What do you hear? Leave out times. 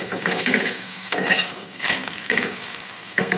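Steel spatula scraping and clicking irregularly against a flat metal tawa while a methi thepla fries in oil, with faint sizzling.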